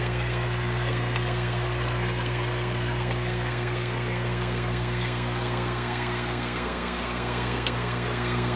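Water from a pool pond's return pouring in and splashing steadily at the surface, with bubbles, over a steady low hum.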